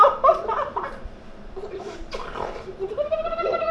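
Laughter, giggling and babbling between a woman and a toddler at play. About three seconds in comes one long high squeal, the kind of sound a delighted baby makes.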